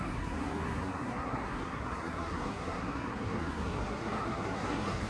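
Street traffic: cars, a van and a truck passing, a steady rush of engine and tyre noise.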